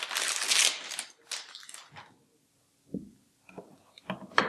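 Plastic anti-static bag crinkling as a motherboard is slid out of it, for about two and a half seconds. After a brief pause come a few soft knocks as the bare board is handled and set down on the table.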